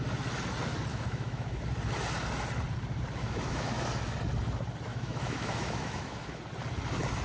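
Brasília 32 sailboat under engine power, its small engine running in a steady low hum, smooth-running and quiet, with water washing along the hull and wind on the microphone.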